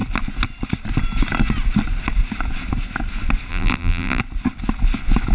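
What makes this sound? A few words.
dog footsteps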